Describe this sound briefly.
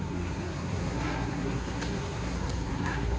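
Onboard sound of a drift kart sliding round an indoor track: a steady low rumble from the kart.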